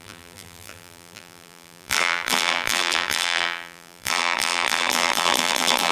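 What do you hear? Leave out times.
Hammer-and-dolly work on a thin aluminum motorcycle fender: a small hammer strikes the panel over a steel dolly clamped in a vise, cleaning up the narrow edge of a recessed bead.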